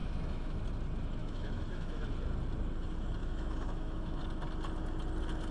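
Steady low engine rumble, with a steady hum joining about halfway through.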